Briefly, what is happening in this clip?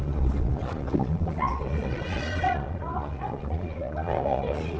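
Low, muffled underwater rumble.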